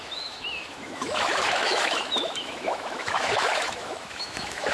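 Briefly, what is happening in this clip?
Water splashing and sloshing in four irregular bursts.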